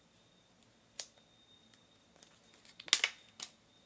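Trading cards being handled and set down on a table, heard as a few sharp clicks and taps. There is a single click about a second in and the loudest cluster of clicks about three seconds in.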